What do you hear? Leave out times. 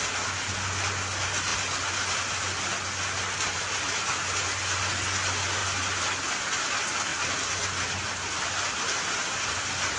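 Gentle, steady rain falling: an even, continuous hiss.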